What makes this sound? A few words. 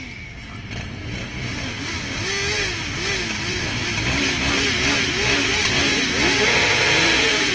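motorcycle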